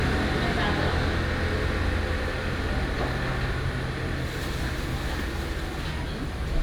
Chenggong St., Emei Township - small village
Small village, Small village market area, traffic sound, Binaural recordings, Sony PCM D100+ Soundman OKM II